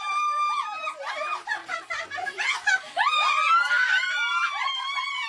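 Several women shrieking and squealing with laughter in long, high-pitched screams, in two bouts, the second starting about two and a half seconds in.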